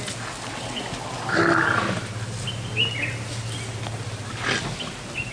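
A short, loud, breathy sound from an African elephant about one and a half seconds in, over a steady low hum, with a few faint bird chirps.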